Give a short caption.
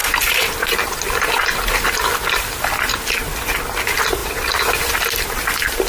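Close-miked chewing of saucy chilli chicken and chow mein, with many small wet mouth clicks while eating.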